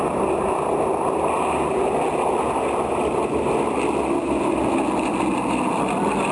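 Radial engines of a formation of Yakovlev Yak-52 aerobatic aircraft droning steadily overhead.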